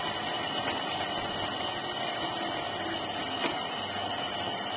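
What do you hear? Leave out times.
Electric potter's wheel running with a steady hum made of several fixed tones, and occasional sharp clicks.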